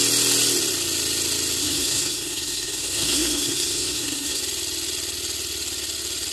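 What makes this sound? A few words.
air engine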